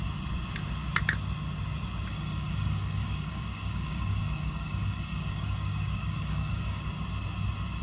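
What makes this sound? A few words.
machine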